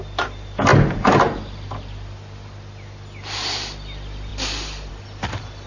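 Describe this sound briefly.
Rusty iron slide bolt on an old wooden door being worked: a few sharp metal clacks.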